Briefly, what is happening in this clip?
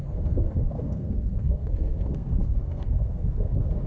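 Wind buffeting the camera's microphone in a steady low rumble, with light slaps of water against a bass boat's hull.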